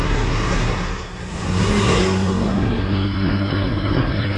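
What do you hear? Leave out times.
Heavy truck engine running steadily at a low, even pitch.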